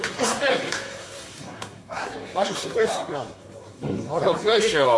koeln, luebecker str, italian bar - closing time
31.01.2009 1:50, trattoria celentano, nice italian restaurant bar, it's late, closing time, voices
Köln, Deutschland, 31 January 2009